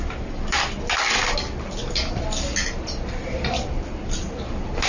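Spoons and forks clinking and scraping against food trays in short, irregular clicks, the loudest a little over a second in.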